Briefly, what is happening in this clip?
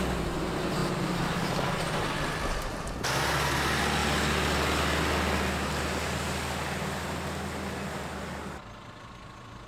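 Nissan Navara 4x4 engine running as it drives steep dirt tracks.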